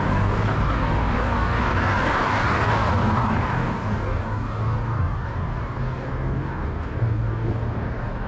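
Road traffic: a car passes, its tyre and engine noise swelling to a peak about two and a half seconds in and then fading, over a steady low hum of other traffic.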